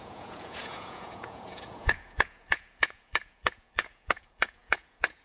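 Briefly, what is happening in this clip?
A knife being knocked down through a small block of wood on a chopping stump to split kindling.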